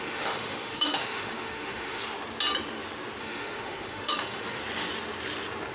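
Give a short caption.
A metal spoon stirring pumpkin, capsicum and soaked chana dal frying in a pan.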